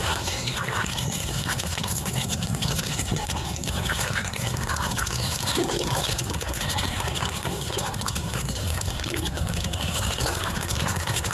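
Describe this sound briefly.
A flock of domestic ducks dabbling for peas in a metal bowl of water: a steady, continuous wet slurping and splashing of bills sifting through the water.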